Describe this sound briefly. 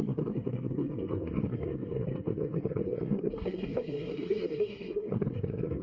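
Scuba diver breathing through a regulator underwater.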